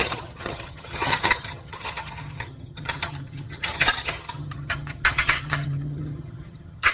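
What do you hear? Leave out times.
Metal tools clinking and scraping against a motorcycle's gear shift lever and its bolt as it is unfastened.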